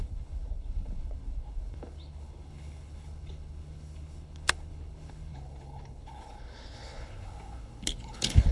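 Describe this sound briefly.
Fishing tackle being handled on a boat over a low steady hum.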